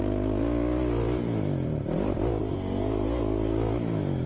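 Kawasaki KFX 450R quad's single-cylinder four-stroke engine revving up and easing off again and again as the throttle is worked, the pitch climbing and falling several times.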